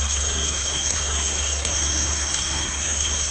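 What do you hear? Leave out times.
Steady high-pitched insect chorus in forest undergrowth, buzzing at several pitches at once. A few faint sharp snaps come through, about four, as thin strips of plant stem are split apart by hand.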